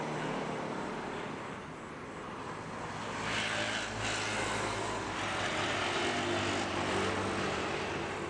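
Airliner jet engines running at low power on the ground, a steady rushing hiss that swells louder through the middle and eases near the end.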